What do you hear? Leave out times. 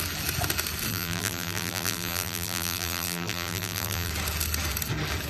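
Stick (arc) welding on a steel truck chassis rail.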